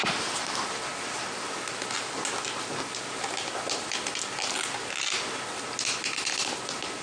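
Hands handling hair and plastic perm rods while winding a perm wrap: a short burst of rustling at the start, then faint scattered clicks and rustles.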